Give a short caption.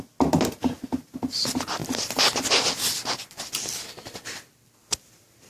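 Handling noise from a truck dash bezel being moved over a wooden table: irregular knocks, scrapes and rustling.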